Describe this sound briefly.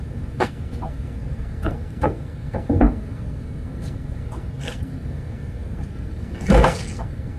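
Scattered sharp knocks and clicks of hardware being handled, about a dozen in all.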